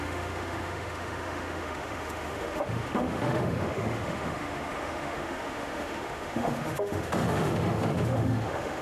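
A large engine running steadily at low revs, with two louder rough rushing noises, about three and seven seconds in, the second lasting about a second.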